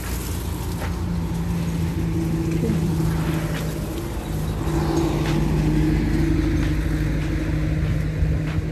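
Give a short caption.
Outdoor traffic rumble.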